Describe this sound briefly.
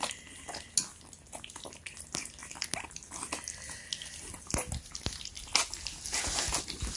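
Several young puppies lapping and slurping soupy mush from a stainless steel feeding pan: a steady run of small, irregular wet clicks and smacks.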